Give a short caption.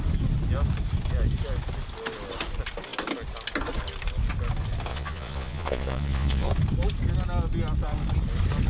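Indistinct talking among soldiers over a steady low rumble.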